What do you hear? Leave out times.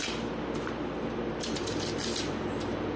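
Dry, papery outer skin of a small red onion crackling and tearing as it is peeled off with a knife.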